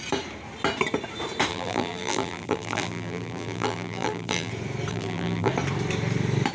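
Butcher's heavy cleaver chopping beef on a wooden log chopping block: irregular sharp chops, two or three a second, with metallic clinks of the blade. A low steady hum sets in about three seconds in and grows louder.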